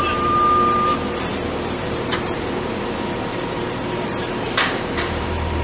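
Steady industrial machinery hum with a low rumble and a few held tones, a single beep of about a second near the start, and a sharp click about four and a half seconds in. The low rumble grows louder near the end.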